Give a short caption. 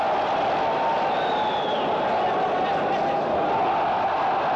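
Large indoor crowd of spectators at a boxing match: many voices shouting at once, a steady, unbroken din.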